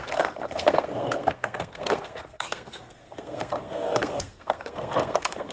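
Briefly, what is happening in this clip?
Die-cast toy cars and a plastic carry case being handled: repeated clicks and clacks of metal on plastic, with stretches of small toy wheels rolling across a tabletop.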